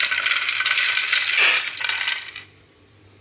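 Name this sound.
fox nuts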